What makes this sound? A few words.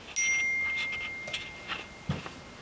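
chime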